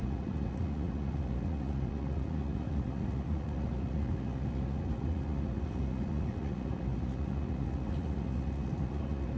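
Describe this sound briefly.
Airbus A320 cabin noise in flight shortly after takeoff: the jet engines and rushing air make a steady, deep, even rumble, with a faint steady hum held over it.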